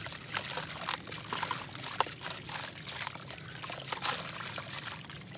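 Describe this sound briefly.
Gritty clay chunks crumbled by hand into a tub of water: dry grit pouring and trickling into the water with dense crackling and many small clicks.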